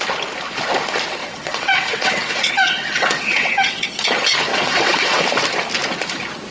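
Eurasian coots fighting on the water: splashing from beating wings and feet, loudest about four and a half seconds in, with several short, sharp calls in the middle.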